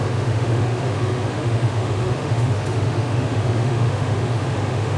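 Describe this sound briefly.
Steady, even hum with hiss, like a running fan or air conditioner, unchanged throughout; a few faint clicks.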